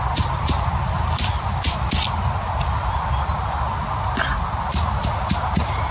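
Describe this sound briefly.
Dry grass and dead leaves crackling and snapping as hands press and brush through them: irregular sharp snaps, a few at a time.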